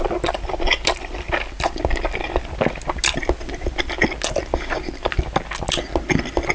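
Close-miked chewing of a mouthful of cheesy scrambled eggs with ketchup and hot sauce: wet mouth clicks and smacks at an uneven pace.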